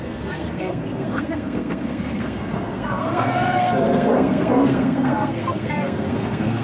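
Engines of autocross race cars over 1800 cc running hard on a dirt track, with pitch rising and falling as they rev, loudest about halfway through.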